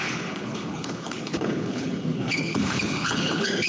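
A table tennis rally: the plastic ball clicking off the paddles and the table, then a run of high squeaks from the players' shoes on the court floor in the second half as the point ends.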